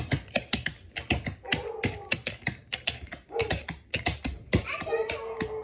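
Clogging shoes with metal taps striking a hardwood floor in fast, irregular strings of sharp clicks, a clog-dance step routine.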